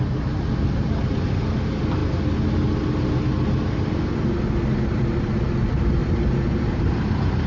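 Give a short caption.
A vehicle engine running steadily under outdoor street noise, with a low, even hum.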